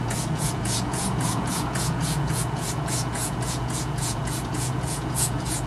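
Hand trigger spray bottle set to a straight stream, squeezed rapidly about four to five times a second, each squirt hissing water onto the fins of a window air conditioner's front coil to flush the dirt through. A steady low hum runs underneath.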